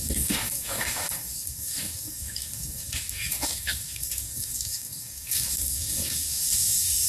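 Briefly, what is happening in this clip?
Meat sizzling over wood embers, a steady hiss broken by frequent sharp crackles and pops from the fire.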